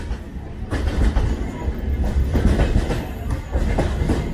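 Passenger train running along the track, heard from the coach: a steady heavy rumble with the wheels clattering over rail joints in irregular clicks.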